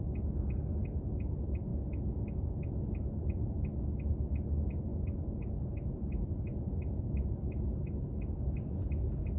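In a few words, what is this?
turn signal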